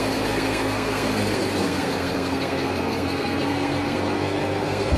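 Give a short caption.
Small motor driving a miniature wheat thresher, running steadily with a whine.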